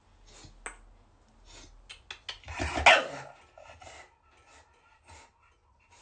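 Light metallic clicks and rattles from a wire dog crate, then one short bark from an American bully puppy about two and a half seconds in.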